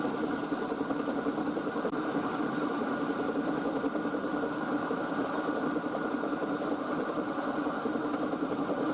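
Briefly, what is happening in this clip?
Milling machine running.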